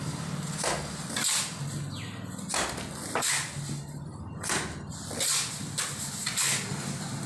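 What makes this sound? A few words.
plastering trowel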